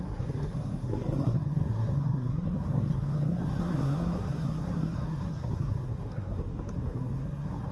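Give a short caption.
Side-by-side UTV's 1000 cc parallel-twin engine running hard on a dirt trail, its revs rising and falling again and again with the throttle, heard from on board.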